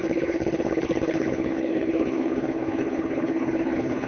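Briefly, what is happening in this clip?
A Tripac APU's Yanmar 2TNV70 two-cylinder diesel engine running steadily at a constant speed, uncovered and open to the air.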